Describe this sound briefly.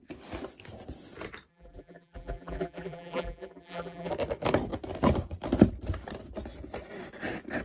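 Hands handling a cardboard box.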